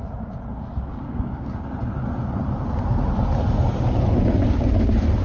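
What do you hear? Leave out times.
A BMW X6 SUV passing close by on a narrow lane.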